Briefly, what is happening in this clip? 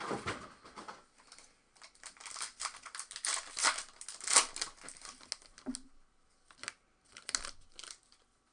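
Plastic wrapping and foil trading-card pack wrappers crinkling and rustling in irregular bursts as a new box of cards is opened and its packs are handled.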